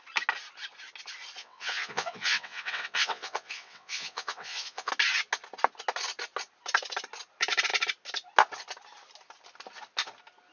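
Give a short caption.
Trowel and taping knife scraping and smoothing unmodified thin-set mortar over Kerdi-Band on foam shower wall board, in many quick, irregular scraping strokes.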